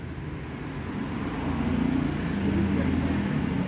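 Low rumble of a vehicle engine over a steady low hum, growing louder in the second half.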